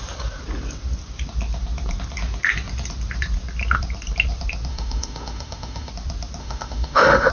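Mostly very quiet: a few faint plastic clicks and a faint, even whirr from the middle on as the miniature toy drink dispenser is pressed and slowly dispenses. A short breathy sound comes near the end.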